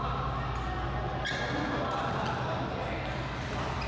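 Badminton play in a large indoor hall: rackets striking the shuttlecock and court shoes squeaking, the loudest a sharp smack with a brief squeal about one and a half seconds in. Voices carry in the background.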